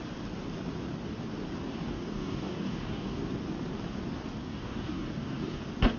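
Steady low rumbling background noise, typical of an old film soundtrack, with one sharp click about six seconds in.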